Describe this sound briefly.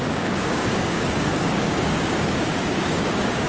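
Hogenakkal Falls on the Kaveri River in high, fast flow: loud, steady rushing of water pouring over the rocks.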